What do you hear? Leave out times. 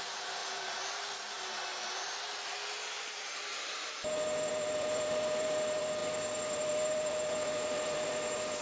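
An angle grinder cutting metal.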